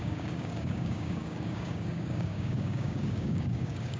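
Low, uneven rumble of wind buffeting the microphone outdoors, with a few louder gusts near the end.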